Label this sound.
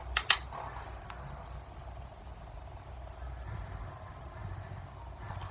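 click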